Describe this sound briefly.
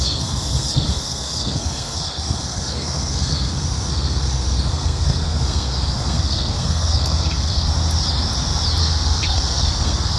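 Insects buzzing in an even, fast-pulsing high chorus, with a low rumble underneath.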